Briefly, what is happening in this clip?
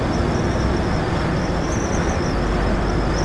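Steady road noise of a MAN TGX truck cruising at speed: the diesel engine drone mixed with tyre and wind noise.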